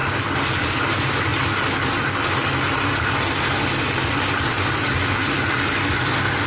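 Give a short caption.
Chicken and carrots in a thick tomato sauce bubbling and sizzling in a frying pan, stirred with a silicone spatula, with a few faint scrapes and taps against the pan.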